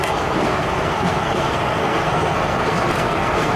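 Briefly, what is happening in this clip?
1934 Škoda 'Modrý šíp' M 274.0 motor railcar running toward the listener.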